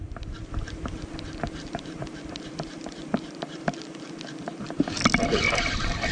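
Spinning reel and fishing line being handled: scattered light clicks over a faint steady hum, with a louder hiss coming in about four and a half seconds in.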